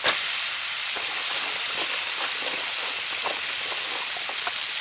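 Live crabs sizzling in a hot wok over a wood fire: a steady hiss with scattered crackles and clicks, and one sharp crack about a quarter second in.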